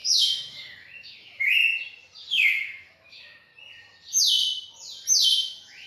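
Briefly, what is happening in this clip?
A red-cowled cardinal (galo-de-campina) singing.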